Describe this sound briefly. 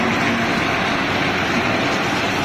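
Snack food production line machinery running: a steady, unbroken mechanical din.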